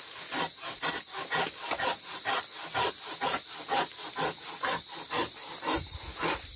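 Curved hand pruning saw cutting through a live wattle branch, in steady back-and-forth strokes of about two and a half a second.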